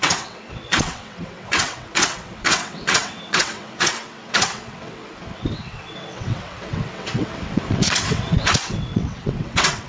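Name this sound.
nail gun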